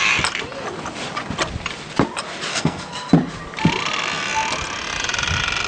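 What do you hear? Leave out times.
Excited voices laughing and shrieking in two spells, with scattered sharp clicks and knocks.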